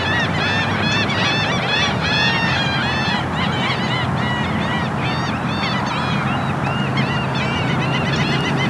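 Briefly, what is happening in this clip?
A large flock of birds calling continuously, many short overlapping calls at once.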